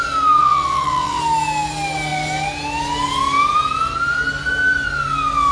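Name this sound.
siren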